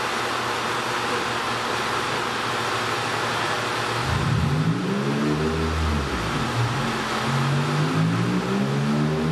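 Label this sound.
car engine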